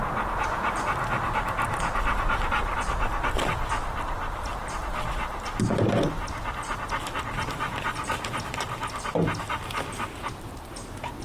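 A dog panting rapidly and steadily, with a couple of brief louder sounds, about six and nine and a half seconds in.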